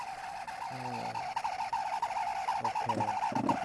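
A small electric motor starts and runs at a steady high pitch. From about one and a half seconds in, a fast, uneven chatter rides on it.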